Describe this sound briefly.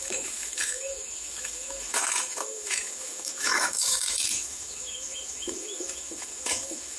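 Paper casing of a firework rocket being cut open with scissors and pulled apart by hand: on-and-off crinkling and tearing of paper with scattered sharp clicks.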